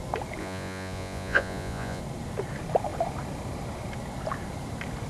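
Kayak paddling: scattered drips and small splashes of water off the paddle, the sharpest about one and a half seconds in, over a low steady background rumble.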